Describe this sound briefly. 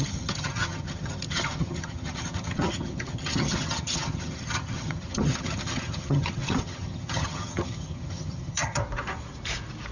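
Irregular light clicks and knocks of hand work, fitting a new lower radiator hose.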